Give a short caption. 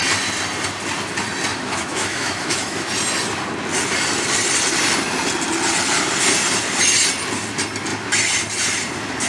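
Freight cars of a passing train rolling steadily along the rails, with high-pitched wheel squeal coming and going over the steady rumble.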